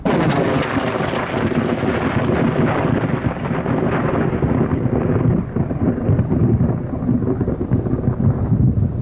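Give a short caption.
Very close lightning strike: a short click.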